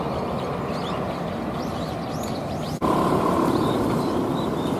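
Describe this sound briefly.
Steady road and rail-yard traffic noise.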